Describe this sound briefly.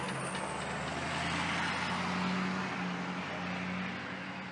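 Pickup truck driving across the railroad crossing and past.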